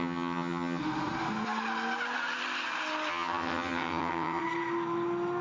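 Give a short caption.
Several drift cars in a tandem drift, their engines revving up and down over and over as they slide, with tyres skidding and squealing.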